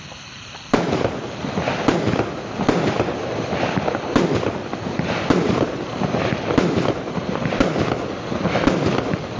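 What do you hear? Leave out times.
Consumer firework barrage cakes firing.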